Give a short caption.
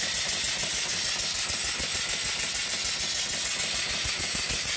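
Home-built vertical single-cylinder steam engine running steadily on live steam at about 200–250 RPM, belted to an alternator. A fast, even beat of knocks sounds over a constant steam hiss.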